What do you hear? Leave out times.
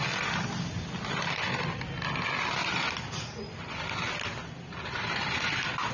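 Small battery-powered toy remote-control car driving over a tiled floor.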